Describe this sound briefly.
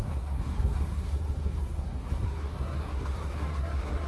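Motor vehicles running close by.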